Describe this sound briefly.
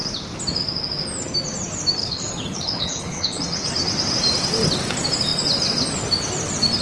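Several songbirds singing at once, overlapping trills and quick runs of high repeated notes, over steady outdoor background noise.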